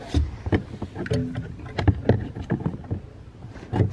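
Scattered, irregular clicks and knocks of hands working the climate-control lever on the heater box loose.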